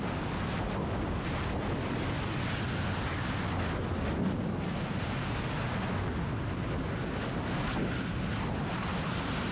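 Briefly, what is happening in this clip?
Freefall wind rushing over a skydiver's head-mounted camera microphone: a loud, steady rush of wind noise.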